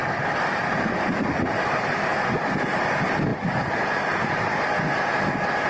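Noto Railway NT200-series diesel railcar idling at the platform, a steady drone, with gusts of wind buffeting the microphone.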